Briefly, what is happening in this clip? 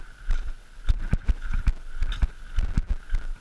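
A hiker's footsteps on a gravel and dirt trail.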